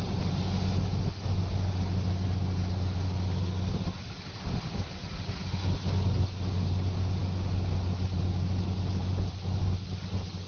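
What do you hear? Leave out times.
A rice combine harvester's diesel engine running steadily under load as its reel and cutter bar take in lodged, flattened rice, a constant low drone over the clatter and rush of the threshing machinery.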